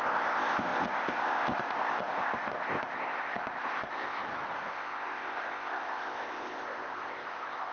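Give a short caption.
Road traffic going by.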